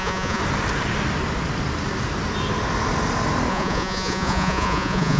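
Busy street traffic: a stream of motor scooters and cars passing close by, giving a steady mix of small-engine hum and tyre noise.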